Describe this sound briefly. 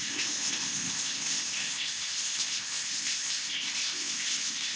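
Water running steadily from a chrome tap in a thin stream, splashing into a ceramic washbasin: an even, unbroken hiss.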